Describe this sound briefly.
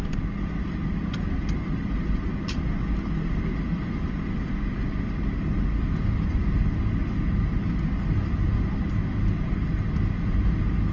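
Cabin noise of a Boeing 737 taxiing, heard from a seat over the wing: the jet engines' steady hum and rumble.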